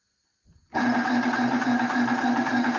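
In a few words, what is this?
air compressor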